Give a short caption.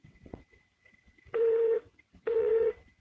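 Telephone ringback tone over a phone line.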